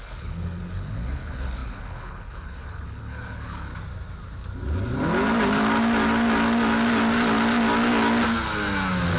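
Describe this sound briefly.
Car engine revved hard during a burnout, the tires spinning in the smoke.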